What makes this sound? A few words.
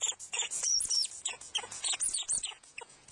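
lemming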